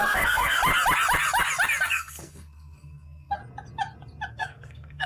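A man laughing hard: a loud burst of rapid laughs for about two seconds, then after a short pause quieter, stifled giggling in short bursts.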